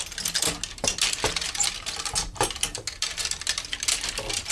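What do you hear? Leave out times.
Clothes hangers sliding and knocking against each other: an irregular run of clicks and clatters.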